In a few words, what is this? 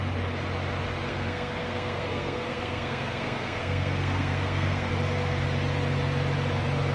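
car engine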